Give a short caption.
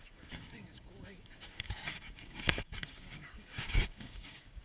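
Handling noise: scattered knocks and bumps.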